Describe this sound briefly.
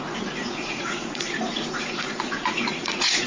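Hand tools being handled on a tile floor: a few sharp, separate clicks and taps over a faint steady hum, with short soft vocal sounds from the worker.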